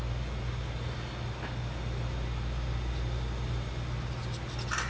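Steady low machine hum, with faint rustling and scraping of gloved fingers stirring dry seasoning in a stainless steel bowl.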